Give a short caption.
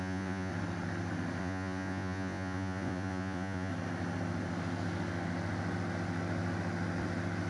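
A steady low machine hum that stays even in level and pitch throughout.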